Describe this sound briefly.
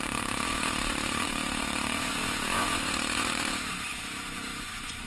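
Dirt bike engine running under throttle while ridden over rough grassy ground, its pitch rising and falling with the throttle.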